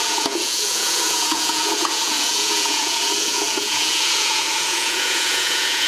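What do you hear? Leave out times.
Steady hissing rush of hot cooking oil heating in a large aluminium pot on the stove, after oil has been poured in from a frying pan.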